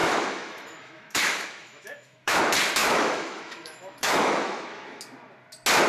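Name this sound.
gunshot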